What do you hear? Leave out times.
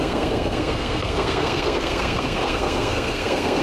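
Studded bicycle tyres rolling over lake ice, a steady rolling noise with no breaks.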